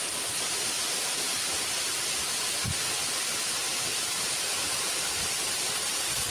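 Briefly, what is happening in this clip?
Waterfall pouring into a pool: a steady hiss of rushing, splashing water.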